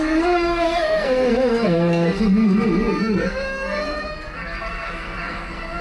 Heping Park, Shanhai - singing
Old people are singing traditional songs, Erhu, Binaural recording, Zoom H6+ Soundman OKM II